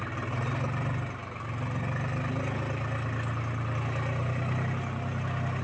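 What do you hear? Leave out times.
Tractor's diesel engine running steadily under load while pulling a two-bottom mouldboard plough through soil, with a steady low hum.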